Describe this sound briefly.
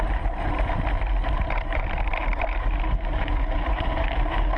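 Steady wind rumble on the microphone of a camera riding with a mountain bike, with the tyres rolling over a gravel track and scattered brief clicks and knocks from the bike.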